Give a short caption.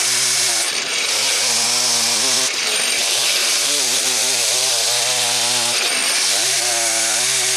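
Two-stroke gas chainsaw at full throttle, cutting down into a large tree stump.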